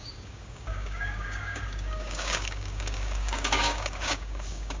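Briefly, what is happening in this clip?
Aluminium foil packet crinkling as it is moved with tongs and by hand on a wire grill rack, in several rustling bursts.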